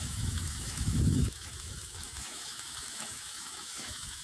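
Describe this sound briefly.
Knife tapping on a plastic cutting board while chopping wild garlic leaves.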